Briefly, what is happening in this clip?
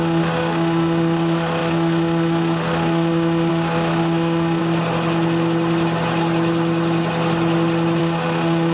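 Kirk-Rudy high-speed RFID hangtag encoding machine running and feeding tags along its conveyor at speed.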